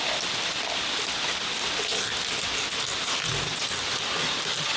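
Fillet knife crackling and clicking as it slides along a northern pike's backbone and cuts through the small rib and pin bones, most busily in the second half. Under it runs a steady hiss like rain.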